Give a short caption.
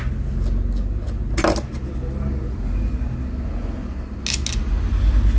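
Scattered light metallic clicks and taps of small screws and a precision screwdriver as a laptop's metal hard-drive caddy is unscrewed and lifted out, over a low steady hum.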